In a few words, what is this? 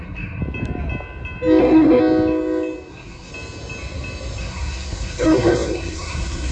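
train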